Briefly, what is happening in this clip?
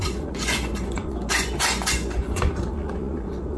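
A fillet knife slicing into a triggerfish's tough, leathery skin and flesh and scraping against the cutting board, in a few short, irregular scrapes and clicks.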